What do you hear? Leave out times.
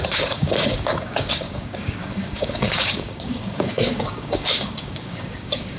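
Clumber Spaniel puppies' claws clicking and scrabbling on a wooden floor as they run and play-wrestle, in quick irregular taps and scrapes.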